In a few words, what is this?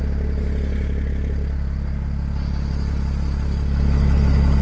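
diesel engine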